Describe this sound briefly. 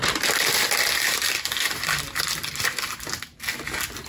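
Newspaper being crumpled by hand into balls.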